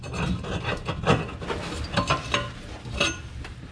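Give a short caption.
Hand ratchet wrench clicking in quick runs, with short pauses, as the muffler's bolts are worked loose.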